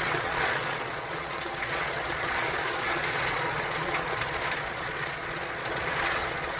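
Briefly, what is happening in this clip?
OS-100 guided nut roasting machine running: a steady motor hum under a constant hiss and rattle of kernels tumbling and pouring off the turning drum vanes.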